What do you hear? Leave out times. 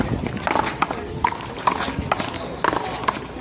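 One-wall handball rally.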